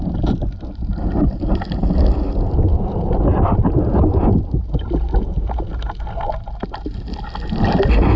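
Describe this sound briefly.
Muffled water noise from a camera held underwater: sloshing and gurgling, with scattered knocks.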